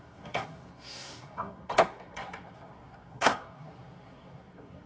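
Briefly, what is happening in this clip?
A person pulling on a coat and going out through a room door on an overhead closer.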